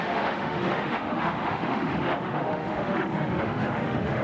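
Loud, steady engine noise from a jet fighter as it flies a low pass and pulls up into a climb.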